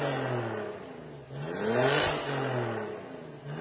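BMW E60 525i's inline-six being revved through an A Performance cat-back exhaust with its remote-controlled exhaust valve switched on. The revs climb and fall away about once every two seconds: one dying off at the start, one peaking about halfway, and a new rise near the end.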